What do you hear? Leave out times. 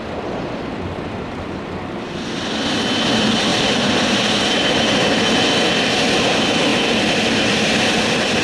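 Boeing 777-300ER's GE90 turbofan engines idling on the ramp.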